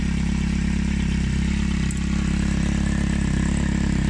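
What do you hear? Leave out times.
Kawasaki Z750R's 748 cc inline-four idling steadily through an aftermarket slip-on silencer.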